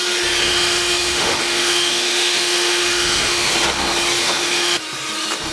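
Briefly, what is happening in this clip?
Electric hand mixer running steadily with its beaters churning thin clay paint in a plastic bucket, a motor hum with a steady pitch.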